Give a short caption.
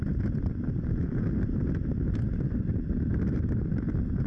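A moving vehicle's steady, loud low rumble, with wind buffeting the microphone.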